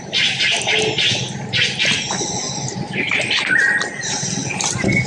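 Short high-pitched animal calls and chirps, some held briefly as steady whistles, with scattered rustling.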